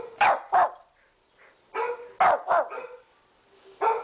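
Shih Tzu barking: three quick barks, a pause of about a second, three more, then one last bark near the end.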